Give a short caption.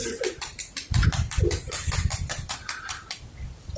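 Domestic pigeons cooing in low, wavering phrases, faint against the quiet.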